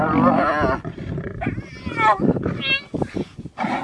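Spotted hyenas and lions at a contested kill. High, wavering calls fill the first second, over lower growling, and a single call rises and falls near three seconds. A few short sharp sounds follow near the end.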